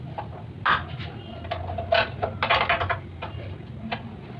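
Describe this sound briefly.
Hand tools, a screwdriver and a metal rod, clicking and tapping against the engine's metal parts.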